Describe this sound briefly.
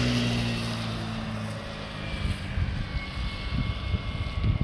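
A motor vehicle passing close by.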